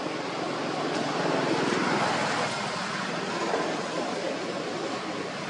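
Steady outdoor background noise, like distant road traffic, swelling louder for a second or so about one and a half seconds in.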